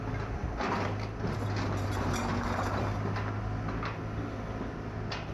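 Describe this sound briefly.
Doosan excavator's diesel engine running while its bucket breaks and shifts brick and concrete rubble.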